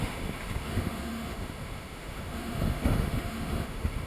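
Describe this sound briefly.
Water sloshing and lapping against an inflatable tube drifting on a lazy river, with scattered small splashes and clicks, louder surges now and then, and faint voices of other bathers.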